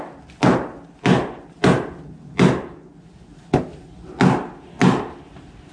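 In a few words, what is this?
shoes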